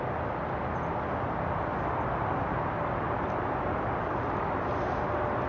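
Steady rushing outdoor ambience, fading in at the start, with a few faint high chirps from birds.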